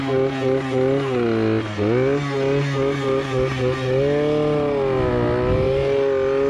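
Pit bike's small single-cylinder engine revving hard, its pitch sagging and climbing again several times, while the rear tyre spins up in a smoky burnout.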